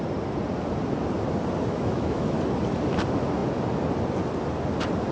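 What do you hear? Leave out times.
Mountain bike rolling along a gravel path, a steady rush of tyre crunch and wind on the microphone.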